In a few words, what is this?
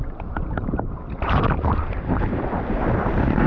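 wind and surf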